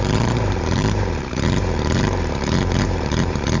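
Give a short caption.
Holt H75 four-cylinder model engine running on alcohol through a vaporizer carburetor, revved up and down again and again as the throttle is blipped by hand.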